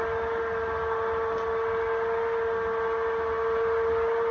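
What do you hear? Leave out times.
Tubular motor of a motorized roller blind running steadily as it rolls the blind up: an even, pitched hum that holds the same note throughout.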